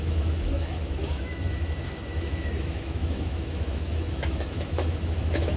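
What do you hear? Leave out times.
A steady low rumble of background noise.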